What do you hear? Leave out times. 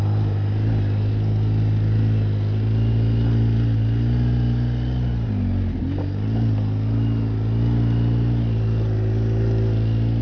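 ATV engine running while riding, its pitch rising and falling with the throttle.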